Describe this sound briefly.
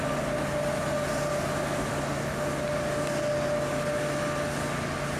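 Freight train running past, its noise steady.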